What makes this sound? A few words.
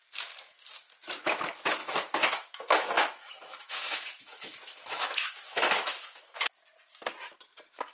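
steam iron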